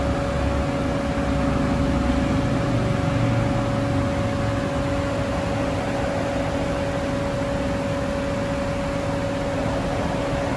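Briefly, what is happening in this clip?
Haas TM3P CNC machining center running under power: a steady hum with a constant mid-pitched whine.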